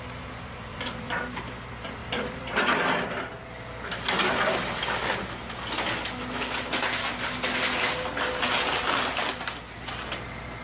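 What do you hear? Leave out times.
Volvo excavator's diesel engine running steadily while its bucket crunches through and drops splintered wooden house debris, with repeated bursts of cracking and crashing wood.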